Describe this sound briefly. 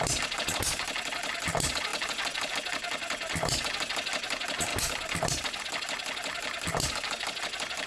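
Two model hit-and-miss engines, a Philip Duclos Odds n Ends and a Farm Boy, running side by side.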